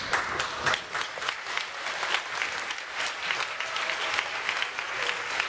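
An audience of schoolchildren clapping: dense, steady applause of many hands.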